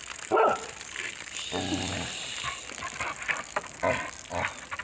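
A puppy chasing a hen: one short, loud animal cry about half a second in, then several softer calls.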